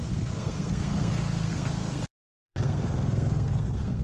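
Loud, steady outdoor rumble with a rough low drone, most like wind buffeting the microphone and road noise. It drops out completely for a moment about two seconds in, then comes back the same.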